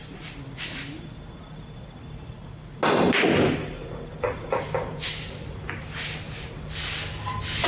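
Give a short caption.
Pool balls and cue on a 9-ball table.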